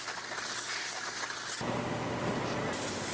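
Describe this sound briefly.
Steady din of factory machinery around the rubber half-shell moulding presses: hiss with a low hum underneath.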